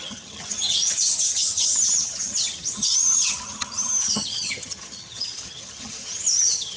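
A quick series of high, rising-and-falling chirping calls from about half a second in to the middle, then one more chirp near the end.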